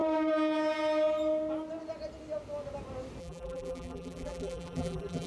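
Mumbai suburban electric train's horn sounding one long steady blast that stops about one and a half seconds in, followed by the rumble of the moving carriage.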